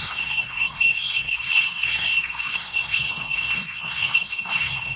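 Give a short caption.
A steady high-pitched whine with evenly spaced overtones, unbroken throughout, with a few faint clicks and a low rumble beneath.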